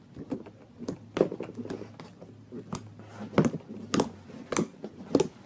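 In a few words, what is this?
slime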